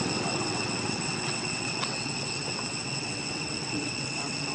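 Steady high-pitched drone of insects calling, with a faint low rumble underneath and a light click or two.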